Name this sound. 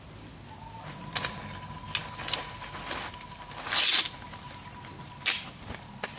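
bark stripping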